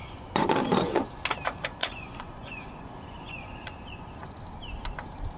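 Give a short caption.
A few sharp metal clicks and knocks from a 10 mm wrench loosening a ground nut at a car's fuse block.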